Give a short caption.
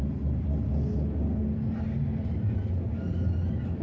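Tram running along its rails, heard from inside the car: a steady low rumble of wheels and traction motors.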